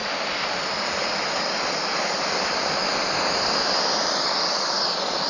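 Handheld gas torch burning with a steady hiss, its flame swept over freshly poured epoxy to pop the surface bubbles.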